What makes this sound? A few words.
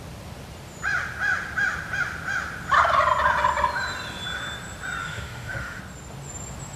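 turkey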